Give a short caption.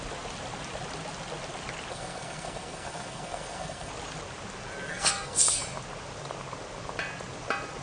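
A shallow stream running over rocks.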